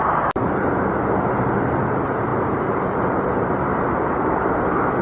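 Steady, muffled rumble of city road traffic, briefly cut off about half a second in.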